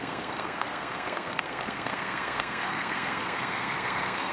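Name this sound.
traffic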